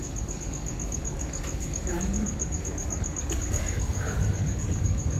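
A cricket chirping: a steady, high-pitched trill of rapid, evenly spaced pulses, over faint low handling noise.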